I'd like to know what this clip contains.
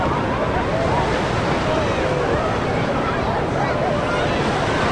Summer beach sounds 1
Field recording of crowded beach in Bournemouth. Summer 2021 Children playing in waves. Jet skis in distance. From the West Cliff, Bournemouth. Recorded with hand-held Rode Videomicro and Zoom H4n Pro.
ambiance, Beach, children, cliff-top, field-recording, voices